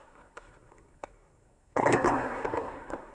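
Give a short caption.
Clicks and knocks of parts being fitted into the blade opening of a SawStop jobsite table saw, in several short bursts that each cut off suddenly.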